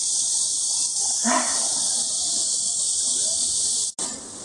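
Cicadas buzzing in a loud, steady high-pitched chorus, with a brief human voice sound about one and a half seconds in. Near the end the sound cuts out for an instant and the chorus returns quieter.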